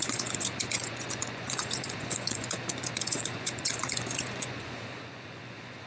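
Typing on a computer keyboard: a quick, uneven run of key clicks that dies away about four and a half seconds in.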